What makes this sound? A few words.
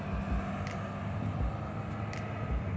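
diesel engine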